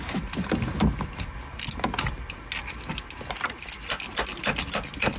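A 1/2-inch wrench working the mounting bolt of a PCM marine engine's knock sensor: a run of short metal clicks, coming faster in the second half.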